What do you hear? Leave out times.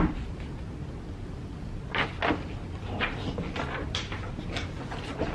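Printed sheets of paper being handled and sorted.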